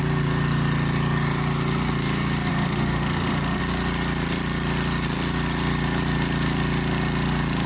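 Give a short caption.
Ruris 751 KS walk-behind motor cultivator with eight tines, its small engine running steadily under load as it tills the soil. It gets slightly louder as it comes closer.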